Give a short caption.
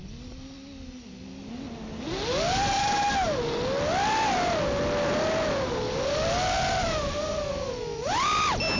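FPV racing quadcopter's brushless motors and propellers whining, heard from the camera on board, the pitch swooping up and down with the throttle.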